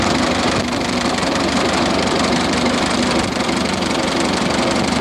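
Tractor engine running steadily while an antique wheat binder's machinery clatters close by.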